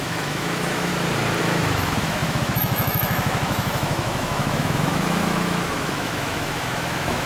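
Low hum of a motor vehicle's engine, swelling from about two seconds in and easing off near six seconds, over the steady rush of shallow flowing river water.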